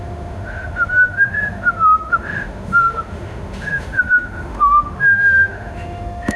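A person whistling a tune in short pure notes that step up and down in pitch, over a faint steady hum, with a single sharp click near the end.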